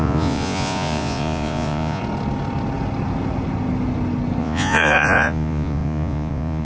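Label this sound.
car engine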